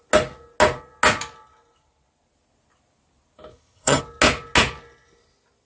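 Hammer striking a centre punch into the metal rim of an ABS pump motor housing: four sharp blows in quick succession, then a light tap and three more blows about three seconds later, each with a short metallic ring. The punch is forming indents to hold the replacement motor down on the unit.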